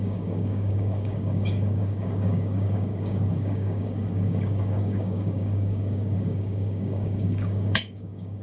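A person chewing food with the mouth closed, soft wet eating sounds over a steady low hum. The hum cuts off with a sharp click near the end, and two more sharp clicks follow.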